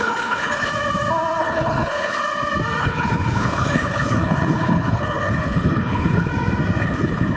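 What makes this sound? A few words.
ambulance siren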